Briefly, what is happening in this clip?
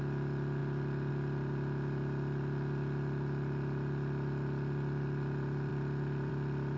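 BMW G80 M3's S58 twin-turbo inline-six idling steadily.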